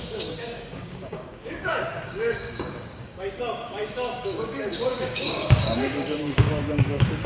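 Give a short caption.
Live basketball game sounds in a sports hall: the ball bouncing on the hardwood court amid many short knocks and squeaks, with players and bench calling out.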